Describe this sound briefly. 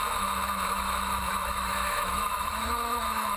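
Onboard sound of a KZ2 shifter kart's 125cc two-stroke engine at racing speed, its pitch climbing and dropping again and again as it accelerates out of and brakes into corners.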